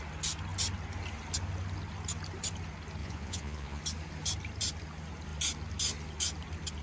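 Shallow stream water trickling, with small, irregular splashes and drips, about two or three a second, as a beaver trap is worked into place in it; a low steady rumble runs underneath.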